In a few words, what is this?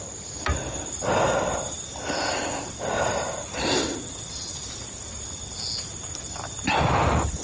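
rustling vegetation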